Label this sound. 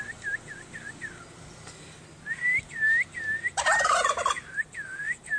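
turkey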